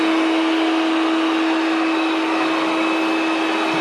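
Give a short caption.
Proscenic M7 Pro laser robot vacuum running across a rug: a steady motor and suction hum held at one fixed pitch.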